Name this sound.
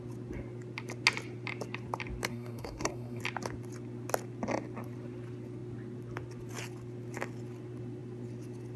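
slime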